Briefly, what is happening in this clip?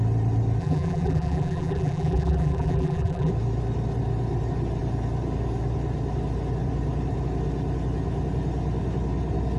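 Truck's diesel engine running steadily.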